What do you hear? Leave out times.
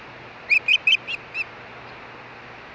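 Osprey giving a quick series of five sharp whistled chirps, the first three loudest and the last two fainter, over a steady hiss.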